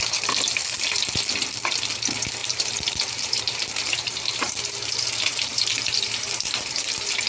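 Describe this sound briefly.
Chopped onion and garlic sizzling in hot oil in a wok, a steady high hiss with crackling.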